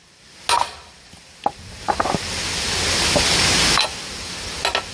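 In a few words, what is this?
hammer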